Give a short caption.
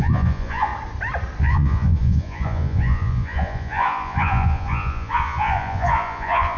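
A pack of podengo hunting dogs giving tongue on a hunt.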